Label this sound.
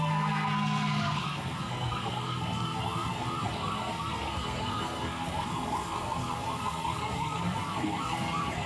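fire engine siren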